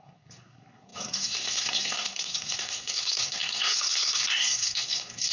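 Desi ghee sizzling and crackling as it hits a hot, smoking kadai, starting suddenly about a second in.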